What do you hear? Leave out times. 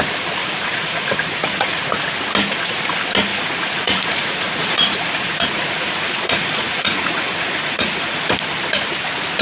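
Repeated sharp knocks over a steady hiss.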